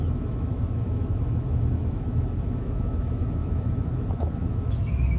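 Steady low outdoor rumble with no distinct event, apart from a faint click about four seconds in.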